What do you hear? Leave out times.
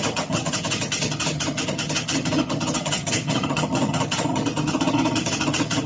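Yamaha Banshee's twin-cylinder two-stroke engine, fitted with Toomey T6 expansion-chamber pipes, idling steadily shortly after a cold start.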